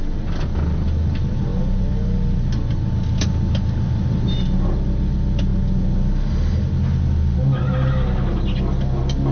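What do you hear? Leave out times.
Honda CRX's swapped H22 four-cylinder engine running, heard from inside the cabin.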